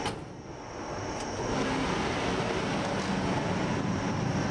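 A sharp click near the start, then the air shower pass box's blowers running with a steady rushing noise that dips briefly and builds back up within about two seconds.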